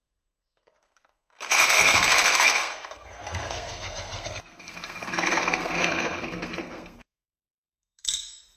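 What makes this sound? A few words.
marbles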